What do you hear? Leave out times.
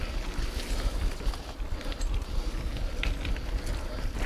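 Mountain bike ridden fast down a dirt singletrack: wind rushing over the camera microphone and tyres rolling on the trail, with scattered knocks from bumps.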